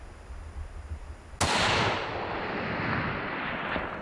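A single hunting rifle shot about one and a half seconds in, followed by a long rolling echo that dies away over about three seconds.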